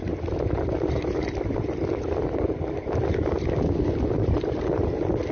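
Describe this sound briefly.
Shallow sea water lapping and sloshing against shoreline rocks, with wind rumbling on the microphone.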